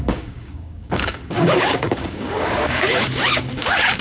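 Zipper on a fabric packing cube being pulled shut: a continuous zipping rasp that starts about a second in, after a few faint fabric handling sounds.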